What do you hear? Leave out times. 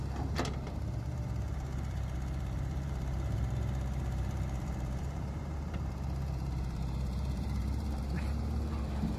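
Caterpillar E120B excavator's diesel engine running steadily as the machine digs and dumps soil, its pitch shifting a little with the hydraulic work.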